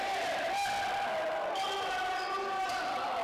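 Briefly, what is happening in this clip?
Live basketball in an echoing gymnasium: the ball bouncing on the hardwood court, with a few short high squeaks and players' voices calling out.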